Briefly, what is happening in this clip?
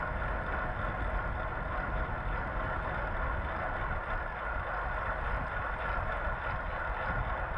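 Wind rushing over a GoPro action camera's microphone, with tyre and road noise, while riding a fixed-gear bicycle at race speed.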